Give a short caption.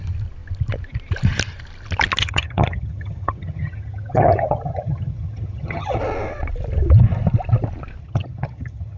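Sea water splashing and gurgling at the surface, with many irregular sharp splashes, as a swimmer tows a large speared white seabass through the water.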